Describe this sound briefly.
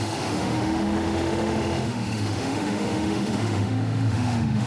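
Several demolition derby pickup trucks' engines revving hard at once, their pitches rising and falling over one another as the trucks push and ram, over a dense steady din.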